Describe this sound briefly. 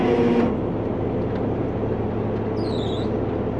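Heavy-duty rotator wrecker's diesel engine running steadily under a hydraulic load as it winches a stuck backhoe.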